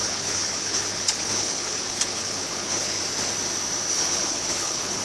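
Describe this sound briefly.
Steady rushing noise inside a moving car's cabin: road and wind noise.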